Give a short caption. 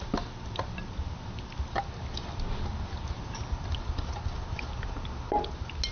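Saucy chicken and tomato stir fry being scooped out of a pan onto a plate: soft wet drips and plops with scattered clicks of a utensil against the pan.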